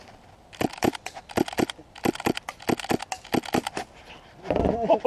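Airsoft Mk23 pistol fired in quick strings of sharp pops, more than a dozen shots over about three seconds.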